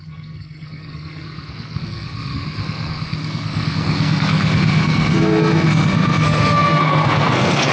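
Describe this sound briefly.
Diesel-hauled passenger train approaching.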